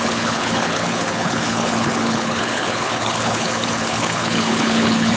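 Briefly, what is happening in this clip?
Steady trickling and rushing of circulating swimming-pool water, with a low steady hum underneath that fades in and out.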